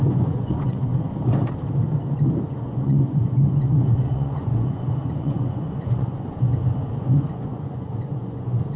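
Low, uneven rumble of a vehicle driving on the road, swelling and easing in loudness.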